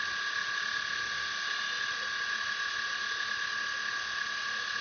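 X1 CNC micromill engraving 6061 aluminum with a 90-degree V-bit at 2500 rpm: a steady high whine from the running machine over the constant rasping of the cutter in the metal.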